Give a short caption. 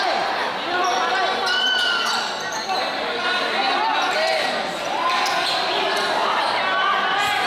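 Basketball bouncing on an indoor court under the chatter and shouts of a packed crowd of spectators.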